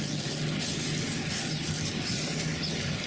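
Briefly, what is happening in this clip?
Outdoor background noise.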